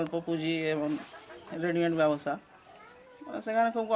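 A young man's voice speaking in three short phrases separated by brief pauses.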